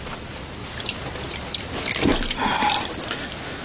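Water dripping and trickling off a wet rabbit's soaked fur into a plastic tub as it is held up to drain, with small handling clicks and one dull thump about two seconds in.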